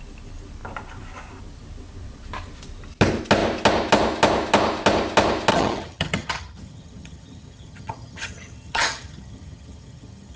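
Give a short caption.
Mallet blows on a wooden dowel, ramming bentonite clay down into a PVC rocket motor tube.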